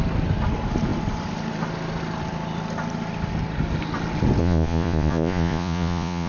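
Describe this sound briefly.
Outboard motor running steadily at low trolling speed, a constant low hum, with wind on the microphone and water splashing.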